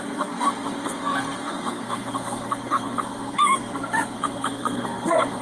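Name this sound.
puppy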